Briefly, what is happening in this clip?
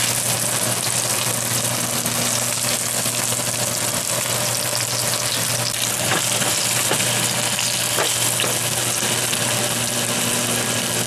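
Beef roast searing in a hot cast iron skillet.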